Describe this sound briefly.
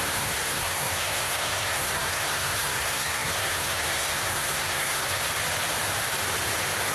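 A steady, even whooshing hiss with a low hum underneath.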